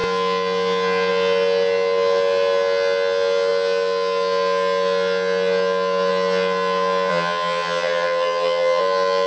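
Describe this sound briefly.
Federal Signal Thunderbolt 1003 rotating siren sounding a steady alert tone, its loudness swelling and dipping slightly as the horn turns.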